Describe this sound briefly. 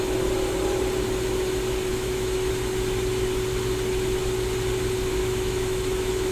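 A distant coal train approaching but not yet in sight: a steady low drone.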